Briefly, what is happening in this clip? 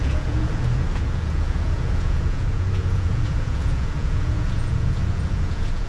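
Double-decker bus in motion, heard from inside on the upper deck: a steady low engine drone and road rumble, with a faint whine that rises and falls in pitch.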